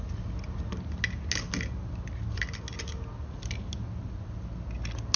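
Scattered light clicks and taps of fountain pens and their caps being handled: caps pulled off and pens and caps set down on paper, with the sharpest click near the end.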